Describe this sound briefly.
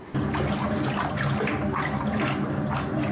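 Water churning and splashing as a dog walks on an underwater treadmill in a hydrotherapy tank, over a steady low hum.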